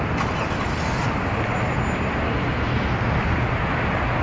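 Steady road traffic noise with a low hum underneath.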